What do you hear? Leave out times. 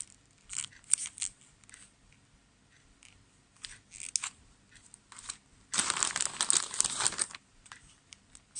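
Thin clear plastic bags crinkling and rustling as they are handled, in short scattered crackles.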